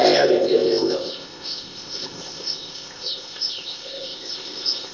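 Small birds chirping, short high calls repeating all through. For about the first second there is a louder, lower murmur of many voices, the congregation's spoken response to the announcement of the Gospel.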